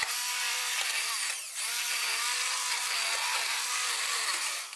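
Electric stick (immersion) blender running, puréeing cooked pumpkin chunks in a stainless steel pot. Its motor whine wavers up and down in pitch as the load changes, with a brief dip about one and a half seconds in.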